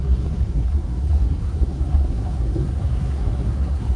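Vehicle engine and road noise heard from inside the cabin while driving slowly on a gravel road: a steady low rumble with a faint engine hum.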